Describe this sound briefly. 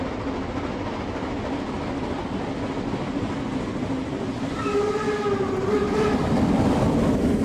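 A steam locomotive approaches and grows steadily louder as it nears.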